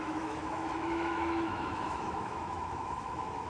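Wind on a high open terrace, whistling through a wire-mesh safety fence: two steady whistling tones, the lower one rising slightly and stopping about one and a half seconds in, over a low rumble of wind on the microphone.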